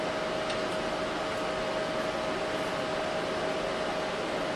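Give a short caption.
Steady whir with a constant hum from a running 1000-watt ZVS induction heater rig, its power supply and cooling working under load. A few faint clicks come as the thermocouple and steel are handled.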